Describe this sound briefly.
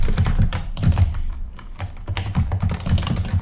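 Typing on a computer keyboard: quick irregular runs of keystrokes broken by brief pauses.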